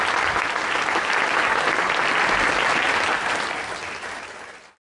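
Large audience applauding at the end of a talk, a dense patter of many hands clapping; it fades from about three and a half seconds in and then cuts off.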